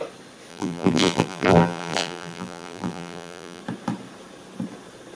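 Irregular knocks and clicks, loudest in a cluster between a half and two seconds in, then scattered quieter ticks: a brushless camera gimbal on a defective Alexmos 32-bit controller jerking and shaking.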